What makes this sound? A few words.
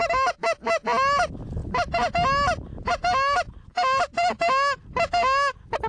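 goose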